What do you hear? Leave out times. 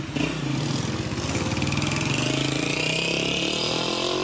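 Motorcycle engine idling close by.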